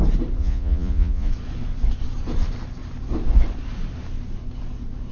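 Paintbrush stroking paint onto a laser-cut wooden piece: soft, irregular brushing and scraping strokes, with a few low bumps and a steady low hum underneath.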